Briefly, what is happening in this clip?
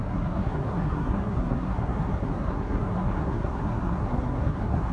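Steady white noise inside the cabin of a Boeing 777-300ER cruising at flight level 350: an even hiss of airflow over a low rumble.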